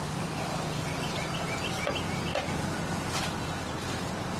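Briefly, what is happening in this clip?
Scattered sharp clicks and knocks of a metal engine side cover being pressed and worked onto the crankcase of a Kawasaki KLF185 ATV.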